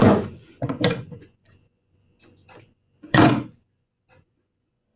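Clunks and knocks from a domestic sewing machine being handled after stitching: a sharp knock just after the start, a softer one about a second in, and another sharp clunk about three and a half seconds in, with near silence between.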